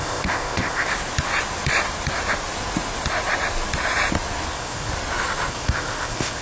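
Stylus writing on a tablet PC screen: irregular light clicks and taps with faint scratching as words are handwritten.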